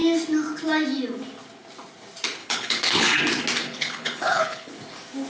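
A child reciting into a microphone, then a short round of hand clapping lasting about a second and a half, then a few more words from a child.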